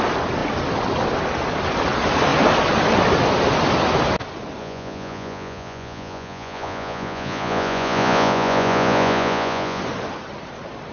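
Ocean surf: waves washing in, a steady rushing wash that swells and fades, drops abruptly about four and a half seconds in, and swells again before fading out near the end.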